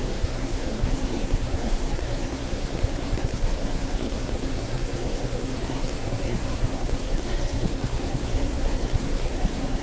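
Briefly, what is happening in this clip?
Steady electrical hum with many overtones and a buzzing flutter, over constant hiss. This is the noise floor of an old film or video transfer with no sound of its own.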